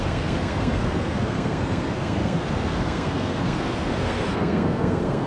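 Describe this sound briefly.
Waterfall in a mountain stream running high after typhoon rain: a loud, steady rush of falling white water at close range.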